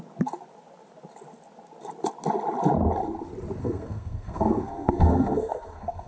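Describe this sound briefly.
Splashing and gurgling water heard from underwater as a bass strikes a Whopper Plopper topwater lure at the surface.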